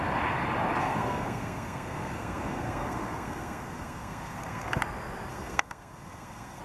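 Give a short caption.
Boeing 767-300ER freighter's twin jet engines on final approach, a steady rushing jet noise that fades as the airliner passes by toward the runway.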